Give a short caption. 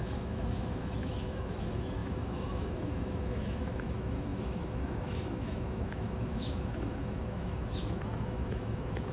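Summer cicada chorus.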